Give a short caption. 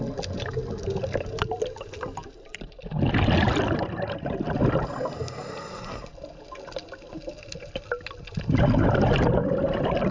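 Underwater scuba breathing through a regulator: a hissing inhalation.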